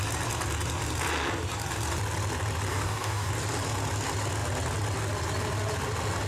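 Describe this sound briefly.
Drag-racing engines, one of them the nitrous-assisted Ford Probe, idling loudly on the starting line with a steady low rumble.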